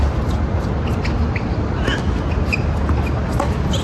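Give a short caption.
Tennis rally on a hard court.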